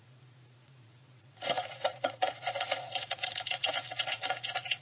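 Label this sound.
tarantula feeding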